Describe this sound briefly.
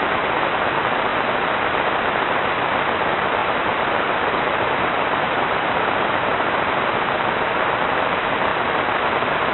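Steady, even hiss from a Browning trail camera's own microphone, with no distinct sounds standing out.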